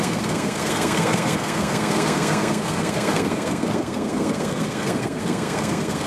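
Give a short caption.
Small motor boat's engine running steadily underway, a constant low drone with the rush of water and wind over it.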